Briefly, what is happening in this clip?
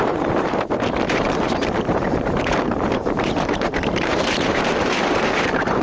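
Strong wind blowing against a phone microphone, loud and continuous, rising and falling in gusts.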